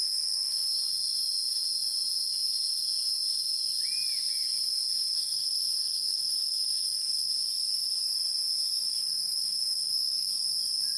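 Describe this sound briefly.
Chorus of insects: a shrill, steady high buzz in two pitches that goes on without a break.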